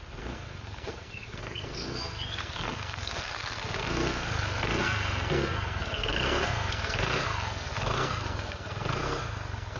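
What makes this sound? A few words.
motorbike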